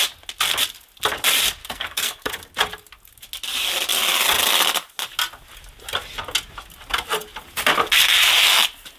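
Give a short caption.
Housewrap seam tape being unrolled and rubbed down onto Tyvek HomeWrap by hand.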